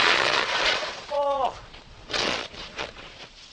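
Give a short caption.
Snowboard sliding and carving fast through deep powder snow, with wind rushing over the camera microphone: a loud, continuous rush with a few brief dropouts.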